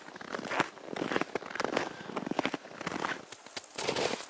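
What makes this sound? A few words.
footsteps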